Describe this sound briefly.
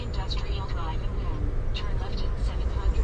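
Heavy, steady low rumble of a Volvo VNL860 semi truck's engine and drivetrain heard inside the cab as the truck drives slowly along a street.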